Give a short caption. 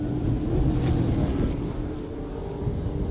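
A field of Trans Am V8 race cars running hard on the track, engines revving up and down through the gears as they accelerate and pass. The sound changes abruptly a few times as the footage cuts between spots around the circuit.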